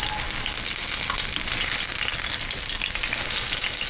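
Battered eggplant fritters sizzling in hot oil in a frying pan: a steady high hiss with scattered crackles and pops, one louder pop about one and a half seconds in.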